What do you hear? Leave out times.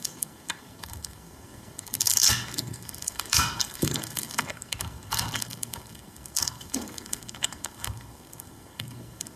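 Small knife scraping across bars of dry, grid-scored soap, crunching as the little cubes break off and scatter.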